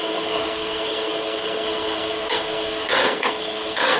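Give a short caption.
Hammer blows on a bearing driver, seating a pinion bearing race into a Suzuki Samurai's differential third-member housing.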